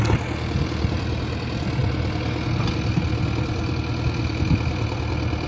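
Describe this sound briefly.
Diesel engines of a JCB 3DX backhoe loader and a Mahindra tractor running steadily at idle while the backhoe loads soil into the tractor's trolley.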